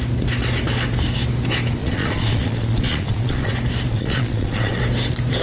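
Coloured pencil scratching on paper in short, irregular strokes, faint, over a low steady hum.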